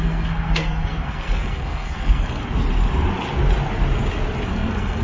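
Riding noise from a bicycle on a sidewalk: a steady low rumble of wind on the microphone and tyres on pavement, with a single sharp click about half a second in.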